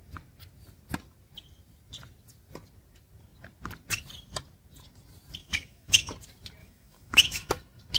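Tennis rally on a hard court: a string of short sharp pops from rackets striking the ball and the ball bouncing, louder and closer together in the second half.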